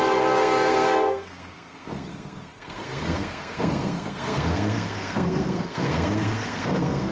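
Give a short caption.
Air train horns on a custom semi truck blowing a steady multi-note chord.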